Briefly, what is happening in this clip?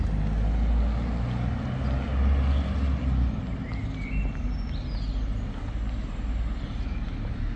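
Outdoor street ambience: a steady low rumble.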